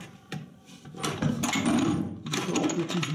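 Steel lathe tool holders being handled and set down on a wooden bench: a sharp click of metal on wood at the start, then a stretch of rustling and clinking handling noise.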